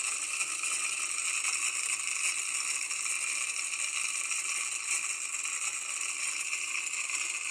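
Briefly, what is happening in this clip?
Homemade simple DC motor running: a wire coil spinning fast in two bent-wire supports beside ring magnets, its shaft rattling in the supports in a steady, high-pitched rattling buzz.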